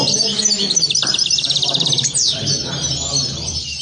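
Caged European goldfinches singing: bright, tinkling twitters, with a fast trill of rapidly repeated notes about a second in and a sweeping note just after.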